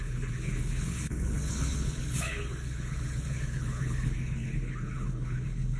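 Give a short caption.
1998 Ford F-series straight truck's engine idling steadily with a low hum.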